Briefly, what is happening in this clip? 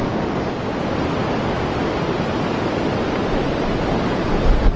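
Atlantic Ocean surf breaking and washing up a sandy beach as a continuous wash of waves.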